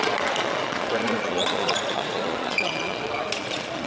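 Badminton rackets striking a shuttlecock during a fast doubles rally, a quick series of sharp hits, with shoes squeaking briefly on the court floor.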